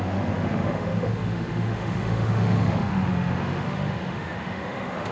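Motor vehicle engine running, a low steady hum that swells about one and a half to two and a half seconds in and then eases off, over general street traffic noise.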